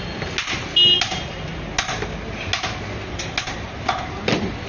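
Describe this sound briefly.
A large butcher's knife chopping beef on a wooden log chopping block.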